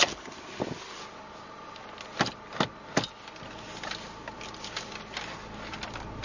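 A few sharp clicks and knocks from the tilt-adjustable steering column of a Mahindra Scorpio S11 as its adjust lever is released and the wheel is moved and locked, three of them close together near the middle.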